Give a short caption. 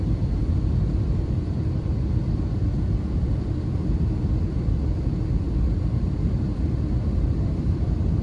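Steady cabin noise of an Airbus A320-family airliner descending on approach: a dense low rumble of engines and rushing air, with a faint steady high whine above it.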